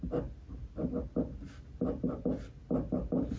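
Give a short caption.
Glass dip pen scratching faintly on paper in clusters of quick, short strokes as letters and bond lines are drawn.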